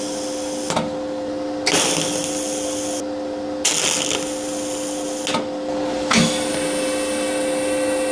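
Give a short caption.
TIG welder striking short test tack welds at 60 amps on laser-cut sheet steel: several brief bursts of arc noise, each starting sharply, over a steady low hum.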